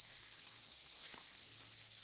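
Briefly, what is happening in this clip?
A chorus of insects keeps up a steady, high-pitched drone, with a few faint ticks scattered through it.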